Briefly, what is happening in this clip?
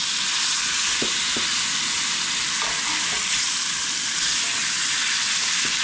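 Whole bluegill frying in butter in a cast-iron skillet: a steady, loud sizzle, with a few light clicks as metal tongs turn the fish.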